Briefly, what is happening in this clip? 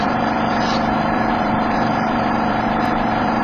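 A steady hum with hiss.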